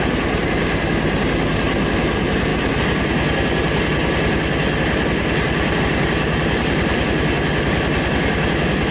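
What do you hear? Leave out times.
Engine-driven mobile rice milling machine running steadily under load, a loud dense mechanical noise.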